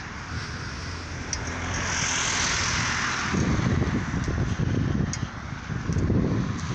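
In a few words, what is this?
wind noise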